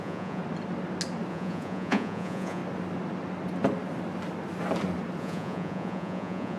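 A few small, sharp clicks and taps from hands handling a cable and jack plug parts at a soldering stand, scattered over a steady low hum and hiss.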